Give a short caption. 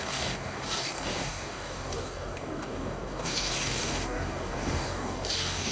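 Boat engine running steadily with a low hum.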